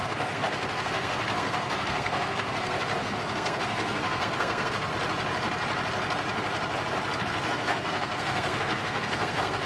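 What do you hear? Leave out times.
Screw-type mustard oil expeller running steadily, belt-driven, while pressing mustard seed.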